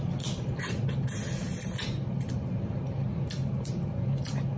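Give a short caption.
Crab leg shells cracking and snapping as the meat is picked out by hand: a string of sharp, irregular clicks over a steady low hum.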